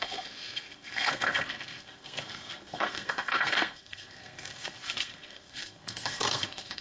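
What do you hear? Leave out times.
Scored scrapbook paper being folded by hand along its crease lines and pressed flat: irregular rustling and crinkling with several sharper crackles.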